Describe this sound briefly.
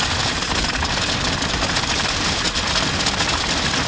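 An electric guitar and bass guitar, their pickups wired by line, dragged along wet asphalt together with a drum kit picked up by an overhead microphone: a loud, unbroken scraping and rumbling noise with no separate hits or pauses.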